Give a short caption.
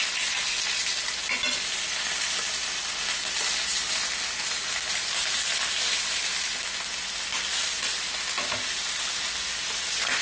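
Hake fillets sizzling in hot oil in a frying pan, with scattered scrapes and taps of a spatula as the pieces are nudged and pressed.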